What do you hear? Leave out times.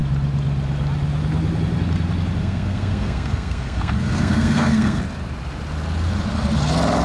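V8 muscle-car engines burbling at low speed as the cars creep past in a staging line, the deep note steady with small rises in pitch as they pull forward.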